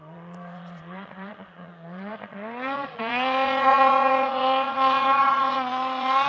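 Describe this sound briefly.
Two-stroke engine of a 2013 Arctic Cat M800 mountain snowmobile, revved up and down again and again as the sled works down a steep slope.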